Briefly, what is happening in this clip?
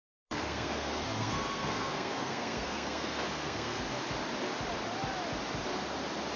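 Steady rushing of big whitewater rapids.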